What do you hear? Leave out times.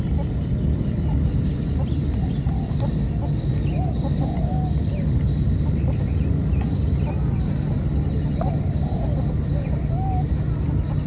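Outdoor field ambience: a steady low rumble.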